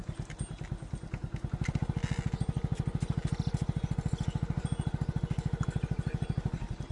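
A small engine running steadily with an even, rapid pulse of about a dozen beats a second.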